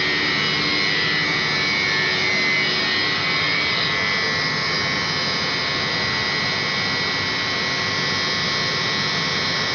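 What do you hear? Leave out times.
Large electric pump motors in a chiller plant room running.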